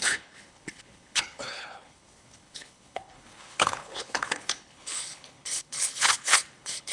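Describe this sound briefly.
A rag on a screwdriver scraping and rubbing inside a rusty tractor tie rod, with scattered clicks and two stretches of wavering squeak.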